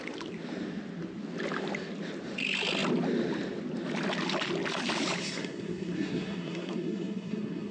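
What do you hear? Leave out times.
A hooked trout splashing and thrashing at the surface in shallow water as it is played toward the net.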